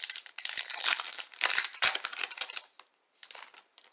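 Packaging crinkling close to the microphone, with small clicks, as trading cards are handled. It runs busily for about three seconds, stops, and comes back in one short burst.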